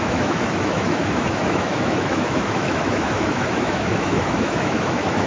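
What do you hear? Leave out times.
A fast, shallow rocky river rushing over stones: a steady, even rush of water.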